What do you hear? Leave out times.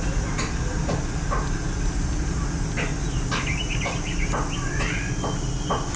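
A cat chewing dry kibble.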